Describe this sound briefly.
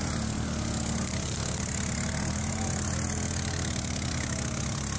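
Can-Am ATV engine running steadily under the load of towing a stuck Honda ATV.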